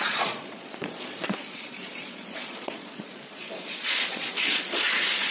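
Plastering trowel scraping over cement plaster in a run of short strokes, with a few sharp taps earlier on.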